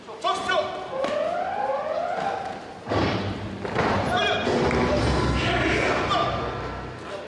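Shouting voices during a taekwondo bout, then a sudden loud thud about three seconds in as kicks land and a fighter is knocked down onto the mat, followed by a loud stretch of mixed voices and impacts in a large hall.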